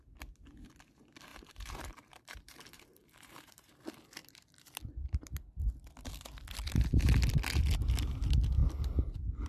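Crinkly plastic wrapper of a Nature Valley Crispy Creamy Wafer bar rustling as it is handled and torn open, louder and fuller in the second half with a low rumble underneath.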